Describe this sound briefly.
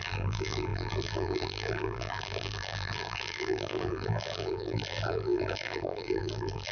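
Domestic sewing machine stitching slowly along the zip edge of a blouse: irregular clicks from the needle mechanism over a low steady hum.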